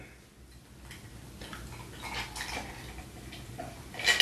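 Ice cubes clinking in a stemmed glass as it is handled and tipped up for a drink, with faint scattered clinks and a louder clatter of ice a little after four seconds in.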